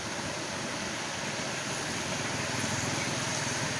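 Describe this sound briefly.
Rushing noise of a flash flood's muddy front, the head of a debris flow, surging down a dry boulder riverbed.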